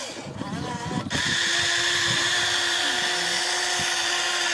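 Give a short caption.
Small electric gear motors of a radio-controlled Caterpillar 330D model excavator whining in repeated runs as its tracks and arm are driven. Each run starts and stops abruptly, and the pitch shifts from one run to the next.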